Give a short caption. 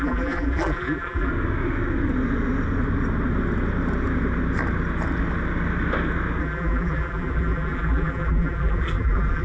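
Vehicle engine running with steady road rumble.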